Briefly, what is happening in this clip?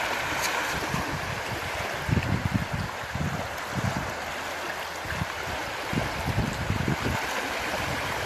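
Small Baltic waves lapping and washing over shoreline stones, a steady wash of surf, with wind gusts buffeting the microphone now and then.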